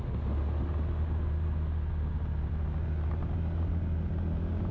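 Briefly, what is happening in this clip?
Honda ADV160 scooter's single-cylinder engine running at a steady cruise under a constant rush of wind and road noise.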